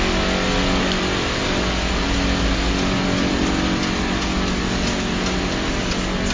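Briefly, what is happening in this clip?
Urban street traffic: motor vehicle engines running steadily, with a constant low, pitched hum.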